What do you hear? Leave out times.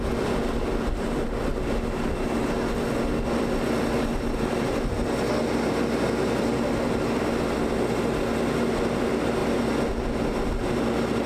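Digger-derrick truck's diesel engine running steadily, driving the hydraulics of the Terex Telelect Commander 6000 boom, with a steady droning hum.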